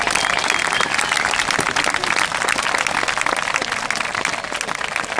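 A crowd applauding: many hands clapping unevenly, gradually thinning and getting quieter.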